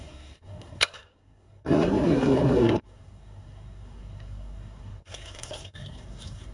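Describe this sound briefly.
Tea-making sounds cut into a rhythm: short bursts of rushing water, as from a tap or a pouring kettle, that start and stop abruptly, with clicks and clinks of the kettle and a ceramic teapot between them.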